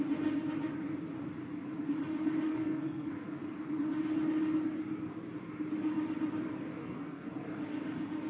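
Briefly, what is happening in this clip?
PP packing-strap extrusion line running: a steady machine drone with a strong low hum and faint high-pitched whines, swelling and easing slightly in level.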